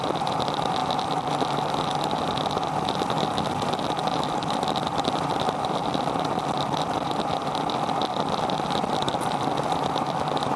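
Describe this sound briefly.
Metal lathe running steadily while turning a plastic valve part, with a steady motor-and-gear whine.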